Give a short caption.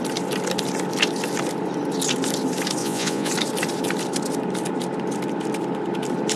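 Pages of a glossy photo book being flipped through by hand: a run of faint, quick paper rustles and soft flicks.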